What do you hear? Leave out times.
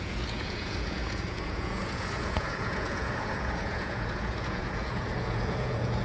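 American Z Line Northern Pacific RS3 Z-scale model diesel locomotive running on the track: a steady whir of its small electric motor and wheels on the rails that swells and fades as it passes.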